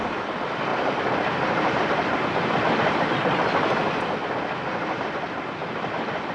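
Steam train passing on the rails, a dense rumble and clatter of wheels that grows louder to a peak about two and a half seconds in and then fades away.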